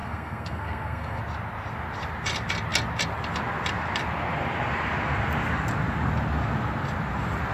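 Sharp metallic clicks from hand tools and hardware being handled at a truck's lower ball joint. There is a quick cluster about two to two and a half seconds in and a few scattered clicks later, over a steady low rumble.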